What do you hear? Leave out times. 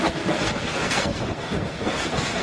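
Passenger train running over the tracks, heard at an open carriage window: a steady rumble with the clatter of the wheels over rail joints and points.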